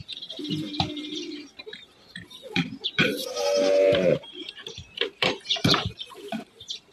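Water buffalo calf bleating: a short low call about half a second in, then a longer, louder call near the middle that drops slightly in pitch as it ends. Scattered sharp knocks come in between.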